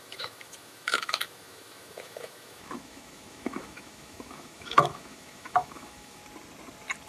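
Someone chewing raw cucumber: short, scattered crunches, quiet overall, the loudest about four and a half seconds in.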